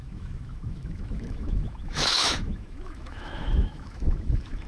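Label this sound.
wind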